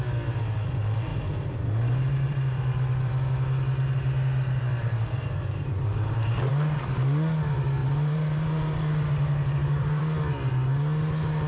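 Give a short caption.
Mountain snowmobile engine running steadily under throttle, heard close from the rider's seat.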